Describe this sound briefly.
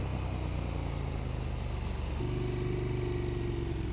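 KTM 1290 Super Duke GT's V-twin engine running at low speed.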